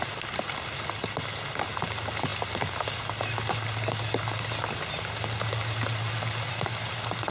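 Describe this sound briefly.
Light rain falling on a plastic bag draped over the camera, heard as many scattered sharp taps of single drops.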